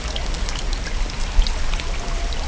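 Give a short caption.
Open stream running, an even watery hiss with a low rumble and scattered faint ticks.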